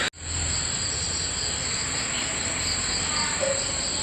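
Steady insect chorus: a constant high trill with a quicker pulsing one just below it. The sound cuts out for a moment shortly after the start.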